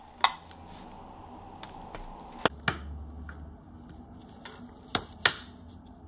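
Small sharp clicks and taps of watchmaker's fine metal tools and a clear plastic parts tray being handled on the bench, about five of them, two coming in quick pairs about two and a half and five seconds in.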